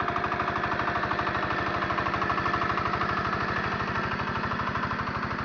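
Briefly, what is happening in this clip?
Scout T-12 mini tractor's single-cylinder diesel engine running steadily under load, driving a rear-mounted rotary tiller through the soil.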